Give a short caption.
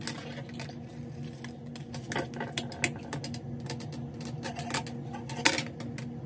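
Fine silver wire and small metal tools clinking and tapping on a steel bench block, a string of sharp light clicks over a steady low hum.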